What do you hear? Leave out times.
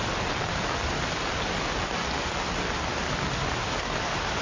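Heavy rain falling steadily on broad banana and palm leaves, a dense, even hiss.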